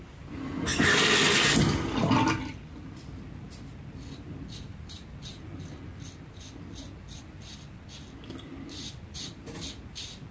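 Water runs for a little under two seconds, about a second in. Then a double-edge safety razor with a Gillette Wilkinson Sword blade scrapes through lathered stubble in short, quick strokes, about three a second.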